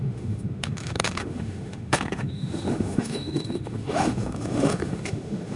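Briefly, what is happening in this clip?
Backpack zipper being pulled open in a few short rasping strokes, with sharp clicks and rustling from hands handling the bag and gear.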